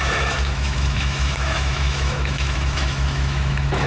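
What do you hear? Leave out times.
Steady low drone of a fire engine's motor running, as it does to drive the pump feeding a hose on a burning house.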